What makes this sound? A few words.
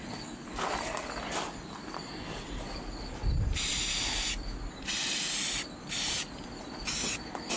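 spray paint can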